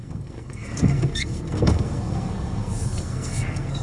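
Car engine idling, heard from inside the cabin as a steady low hum, with a few faint knocks and a short squeak.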